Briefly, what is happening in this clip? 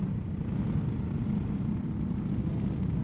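Race car engines running together in a steady low drone as the field circles the dirt oval.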